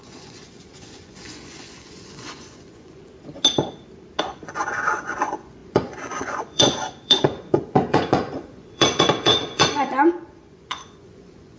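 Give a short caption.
Porcelain pestle pounding mint and lemon juice in a porcelain mortar covered with a paper napkin.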